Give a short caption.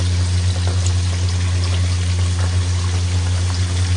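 Indian mackerel frying in hot oil in a pan: a steady sizzle with scattered small crackles, over a steady low hum.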